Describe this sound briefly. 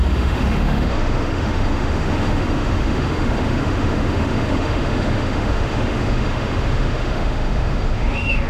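City street traffic running steadily, a continuous wash of passing cars.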